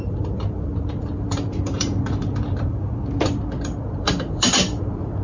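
Hand ratchet on a long extension clicking in short runs as a bolt on the muffler mount is run in. Two sharp metallic clacks come about four seconds in.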